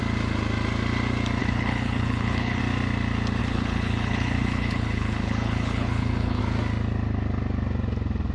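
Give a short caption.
ATV engine running under throttle.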